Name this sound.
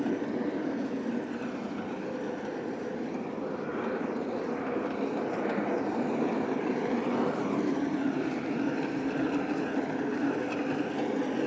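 lawn mower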